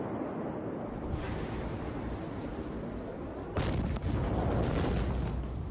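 Blast wave of the 2020 Beirut port explosion (ammonium nitrate) reaching a phone recording. After a steady low rumble, a sudden loud boom comes about four seconds in, followed by a couple of seconds of heavy rumbling with several sharper cracks.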